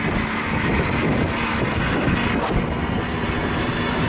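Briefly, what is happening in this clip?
Small single-cylinder two-stroke Babetta moped engines pulling away.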